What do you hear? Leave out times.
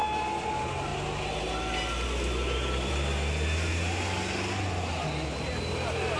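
A motor vehicle's engine running close by.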